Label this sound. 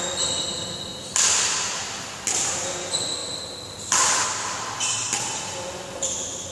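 badminton racket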